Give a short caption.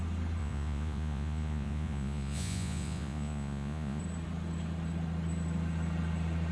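Heavy diesel engine of earthmoving equipment running steadily.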